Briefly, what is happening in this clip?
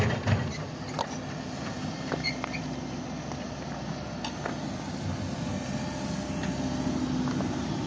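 Diesel engine of a Hidromek HMK 140 tracked excavator running steadily.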